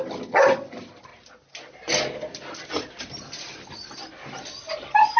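A dog making short, loud pitched calls twice right at the start and a whine near the end, with light clicks and scrapes in between as it moves about.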